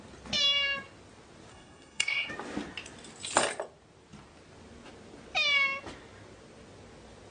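Ginger tabby cat meowing three times: a meow about half a second in, a shorter falling one a little later, and a longer one past the middle. There is a brief noisy burst about three and a half seconds in.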